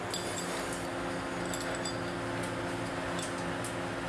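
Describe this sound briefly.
Cast metal motorcycle brake shoes clinking and scraping against each other as they are picked from a pile and set down in a row, many small clinks, over a steady machine hum.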